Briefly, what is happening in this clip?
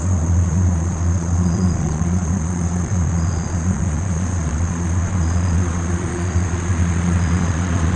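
Insects, crickets by their sound, trilling steadily and high-pitched outdoors.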